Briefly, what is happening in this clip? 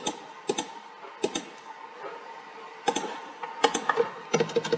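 Computer mouse clicks and keyboard keystrokes.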